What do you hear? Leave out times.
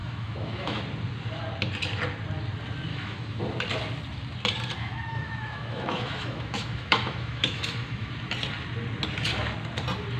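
Metal spatula scraping and knocking against a steel wok as squid is stirred in it, with irregular clacks over a steady sizzle.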